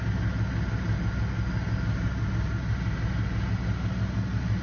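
1996 Impala SS's 5.7-litre LT1 V8 idling steadily with the air conditioning switched on.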